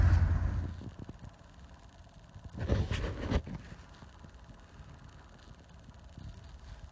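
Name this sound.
boat engine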